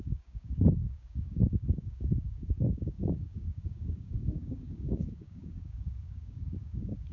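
Wind buffeting a phone microphone on an exposed ridge: an uneven, gusting low rumble that rises and falls every fraction of a second.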